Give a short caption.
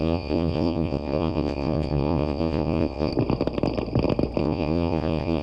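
Underwater recording of thousands of snapping shrimp snapping their claws, some close and some far: a dense, continuous crackle of clicks.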